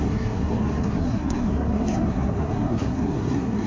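A 2019 Isuzu Erga city bus on the move, heard from inside the cabin: a steady low rumble of its four-cylinder diesel engine and road noise, with a few faint ticks and rattles.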